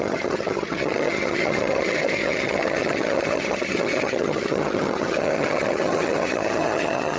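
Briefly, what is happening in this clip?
Yamaha V-Max 1200's V4 engine pulling the bike along.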